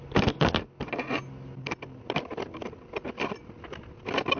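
Steel rods and a steel disc being handled on a steel-topped workbench: a scattered run of light metallic clinks, knocks and scrapes.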